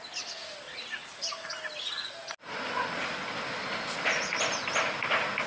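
Small birds chirping and tweeting over outdoor background noise. The sound drops out for an instant about two seconds in, and the chirping after it is busier, with quick runs of short chirps.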